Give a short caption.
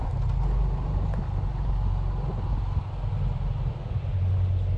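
A motor vehicle under way: steady engine and travel noise, a heavy low rumble with a few faint clicks.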